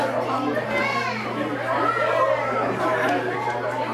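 Several people talking at once, an indistinct overlapping chatter of adult voices in a room, with a child's higher voice among them about a second in.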